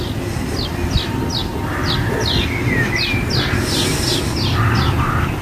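A small bird singing: a quick run of short, falling chirps, about two to three a second, with one lower swooping note in the middle of the run.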